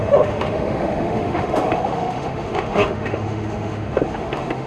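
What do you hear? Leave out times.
Kubota KX121-3 mini excavator's diesel engine idling steadily. Irregular sharp clicks and crunches sound over it.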